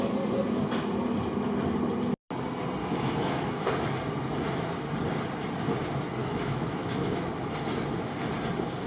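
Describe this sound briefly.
Running noise inside a Düwag tram car.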